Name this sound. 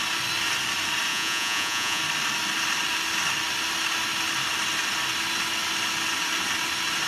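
blender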